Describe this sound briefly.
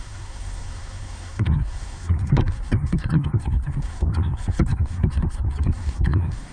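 Computer keyboard typing, picked up by the microphone as bursts of dull thumps over a steady low electrical hum.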